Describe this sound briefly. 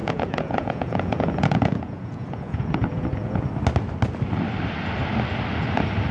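Fireworks display going off: a continuous run of bangs from the shells.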